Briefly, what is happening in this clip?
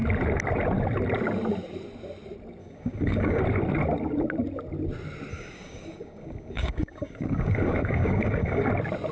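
Scuba regulator breathing heard underwater through a head-mounted camera housing.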